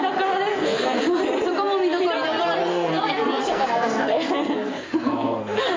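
Several women's voices talking over one another, with laughter at the start.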